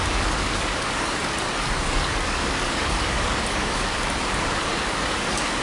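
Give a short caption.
Steady rain falling.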